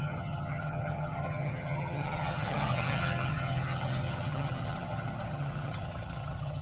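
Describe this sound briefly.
Swaraj 735 tractor's three-cylinder diesel engine running under load as its cage wheels work through deep paddy-field mud.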